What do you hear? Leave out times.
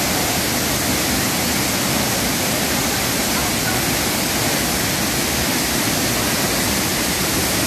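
Waterfall rushing steadily as water pours over rocks.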